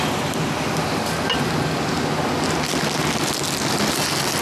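Street-food stall noise, steady throughout, with a few sharp clicks. A little past halfway a dense run of crackling, rustling clicks begins: handling at the stall.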